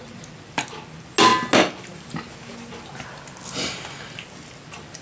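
Stainless steel bowl clanging twice in quick succession as it is set down, about one and a half seconds in, with a short ring; later a soft rustle of rice being mixed by hand.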